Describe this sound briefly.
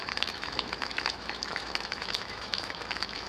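Rain falling steadily, a dense patter of drops.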